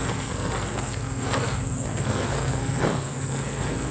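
Steady high-pitched insect chorus, with a few soft crinkles of a plastic tarp being unfolded and shaken out.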